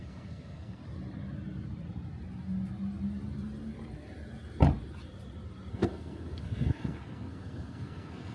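Toyota Corolla Altis doors being shut and opened: one heavy door thump about four and a half seconds in, then two lighter clunks over the next two seconds, over a steady low hum.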